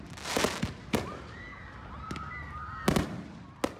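Aerial fireworks shells bursting overhead: a string of sharp bangs about half a second to a second apart, some trailed by a hiss, with the loudest bang about three seconds in.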